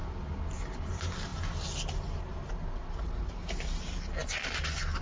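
Pages of a large, heavy photobook being handled and turned: glossy paper sliding and rustling in a few soft swishes, the loudest about four and a half seconds in, over a steady low hum.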